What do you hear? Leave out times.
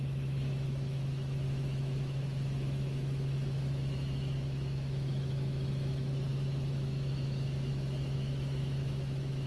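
Helicopter in flight heard from inside the cabin: a loud, steady drone of engine and rotors, with a strong low hum and a faint high whine above it.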